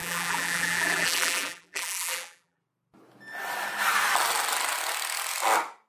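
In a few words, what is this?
power driver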